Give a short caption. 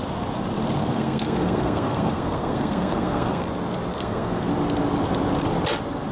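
Butter and fat sizzling on a hot Blackstone flat-top griddle as raw beef patties are laid down, a steady crackling frying noise with scattered pops.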